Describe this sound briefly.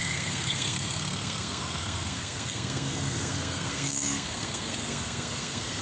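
Steady road traffic noise from passing vehicles.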